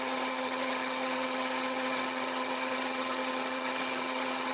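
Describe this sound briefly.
Electric hot-air popcorn maker running: its fan motor holds a loud, steady whine over a rush of blown air. The kernels are still heating and are not yet popping.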